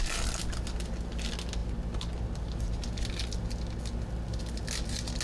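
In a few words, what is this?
card pack wrapper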